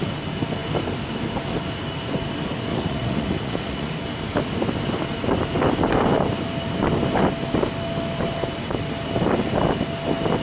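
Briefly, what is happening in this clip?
Ferry vehicle deck.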